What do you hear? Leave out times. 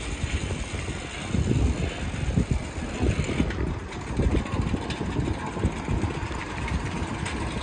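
Outdoor street ambience heard from a moving bicycle: people talking and a motor vehicle engine running, with a continuous low rumble that swells and fades.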